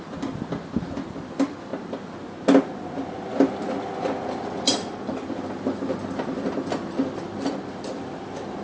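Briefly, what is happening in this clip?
Small metal clicks and clinks of bolts, washers and slotted metal corner plates being handled and screwed onto the back of a TV with a screwdriver.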